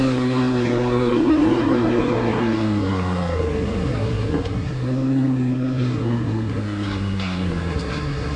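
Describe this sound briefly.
Toyota 1UZ-FE V8 engine of an off-road buggy, heard from on board while driving.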